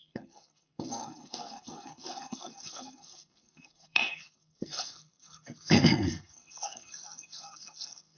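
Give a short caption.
Pestle grinding powdered ammonium chloride (noshadar) in a mortar.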